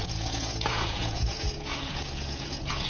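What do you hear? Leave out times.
Roasted, skinned peanuts poured from a plastic bowl into a stainless-steel mixer-grinder jar, rattling against the metal in uneven spurts.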